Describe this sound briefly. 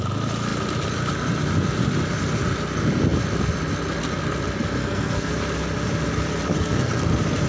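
Small motorcycle engine running while being ridden, its pitch shifting with the throttle.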